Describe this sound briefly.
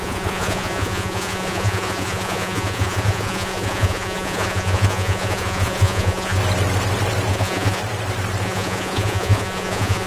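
Steady rushing water sound, like a stream, over a constant low hum.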